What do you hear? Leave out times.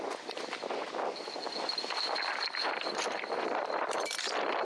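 Hurried footsteps crunching over gravel and shoreline stones, a quick irregular run of crunches.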